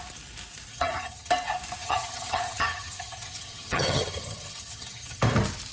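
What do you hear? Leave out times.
Egg frying in hot oil in a pan: a loud, steady sizzle that starts suddenly, full of small crackles and spits.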